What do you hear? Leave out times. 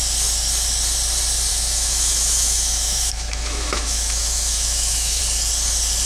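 Airbrush spraying paint in a steady hiss.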